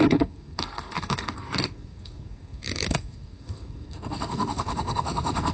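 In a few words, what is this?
pen on paper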